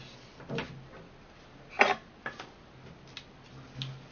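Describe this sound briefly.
Irregular sharp clicks and taps of a mobile phone being taken apart by hand: a plastic opening tool working at the case, plastic parts handled on the table, and a small screwdriver at the phone's screws, with a few louder snaps among them.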